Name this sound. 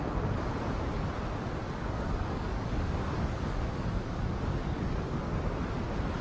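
waves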